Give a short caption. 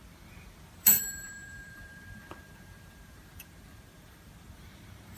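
Antique French mantel clock striking on its bell while its hands are turned on by hand: one blow for the half hour.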